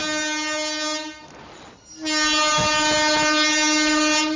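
Locomotive horn sounding two long, steady blasts, broken by a gap of about a second, with the train's running noise heard in the gap.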